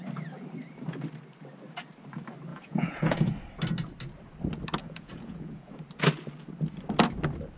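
Scattered sharp knocks and clicks of handling on a fishing boat, over a steady low hum, with a stretch of low rumble in the middle.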